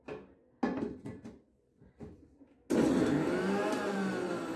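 A few light knocks of handling, then about three seconds in an electric mixer grinder switches on suddenly and runs loud and steady, grinding spinach into paste; its motor pitch rises briefly and then settles a little lower.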